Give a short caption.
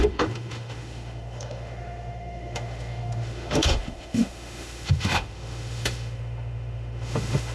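Campervan cupboard, oven and fridge doors and fittings being opened and closed by hand.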